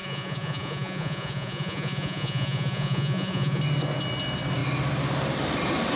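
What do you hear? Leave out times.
Metra commuter train of stainless-steel bilevel cars passing close by.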